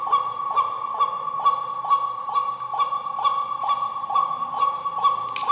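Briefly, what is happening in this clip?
Battery-powered bird-caller speaker playing a recorded bird call on a loop.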